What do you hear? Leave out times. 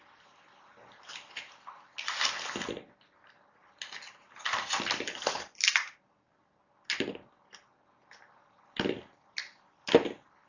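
Bengal cats crunching and chewing hard dried cod: an irregular run of sharp crunches, a few much louder than the rest, with short pauses between.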